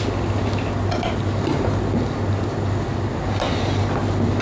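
A handful of short, light clinks of a kitchen utensil against a pot or dish, spaced irregularly over a steady low hum.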